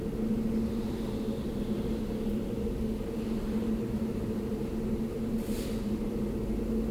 cologne, south, st. severin, eingangsraum
soundmap: cologne/ nrw
eingangsbereich mit marienstatue der katholischen kirche st. severin, morgens
project: social ambiences/ listen to the people - in & outdoor nearfield recordings